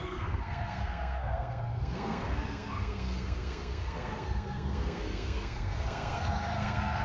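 Car drifting: the engine revs hard while the tyres squeal. The engine pitch climbs near the start and again about two seconds in. The tyre squeal swells in the middle and toward the end.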